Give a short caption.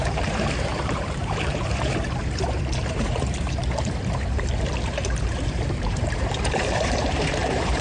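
Seawater lapping and trickling at the shoreline in a steady wash.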